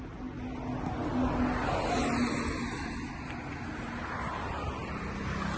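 Road traffic: a car passing close, with engine and tyre noise swelling about a half to two and a half seconds in, then a steady street hum.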